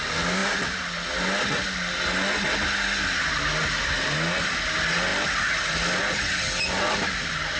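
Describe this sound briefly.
Car engine held at high revs during a burnout.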